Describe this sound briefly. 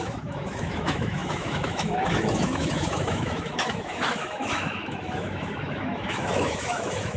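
Four-head weigher chips packing machine running.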